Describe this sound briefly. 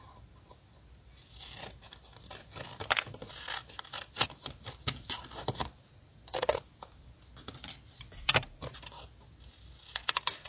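Paper craft materials handled on a desk for diary decorating: paper and sticker sheets rustling and being rubbed down, with irregular small taps and clicks in clusters.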